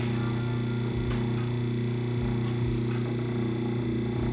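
Rebuilt drill-press electric motor running steadily with an even hum, with a buzzing from the vibration of the bench vise beside it.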